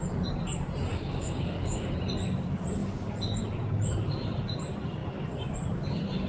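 Short, high bird chirps repeating about once or twice a second over a steady low rumble.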